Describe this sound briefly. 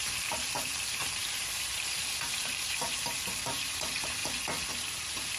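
Steaks and diced onions sizzling steadily in a hot frying pan, with a fork and spoon scraping and clicking against the pan as the onions are stirred around the meat.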